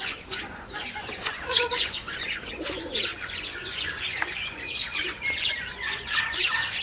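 Dense chattering of many small birds chirping, with a low pigeon coo about three seconds in and one sharp click just under two seconds in.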